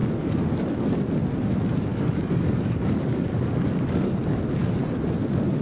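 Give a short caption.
Strong blizzard wind buffeting the microphone: a loud, steady rush of noise, heaviest in the low end, with no let-up.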